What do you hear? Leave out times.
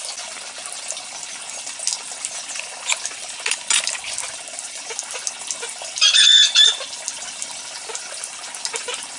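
Farmyard chickens calling.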